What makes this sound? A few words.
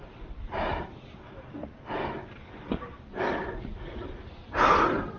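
breathing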